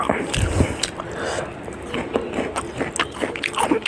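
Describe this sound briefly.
Close-up mouth sounds of a person eating curry and rice: wet chewing with a quick, irregular run of sharp lip smacks.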